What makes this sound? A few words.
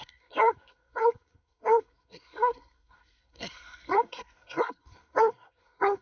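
dog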